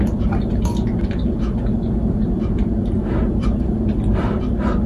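Short puffs of breath blowing on a forkful of hot pasta to cool it, with a few small clicks, over a steady low hum.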